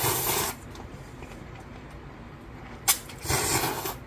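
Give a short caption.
A man slurping spicy mixed noodles off his fingers.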